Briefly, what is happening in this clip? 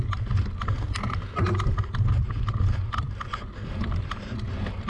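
Mountain bike being ridden over rough ground: a steady low rumble of wind on the camera microphone, with many irregular clicks and rattles from the bike.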